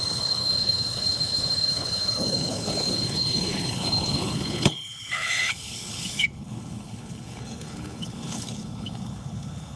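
Oxy-acetylene brazing torch burning on a copper suction line joint, a steady hiss with a high whistle over it. About four and a half seconds in it is shut off with a sharp pop and a second of short squeaks, leaving a quieter low hum.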